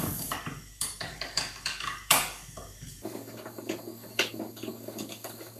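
Light metallic clicks and taps of an Allen key turning a screw in a small die-cast aluminium bench vise, with the steel parts knocking together as they are handled. The loudest tap comes about two seconds in.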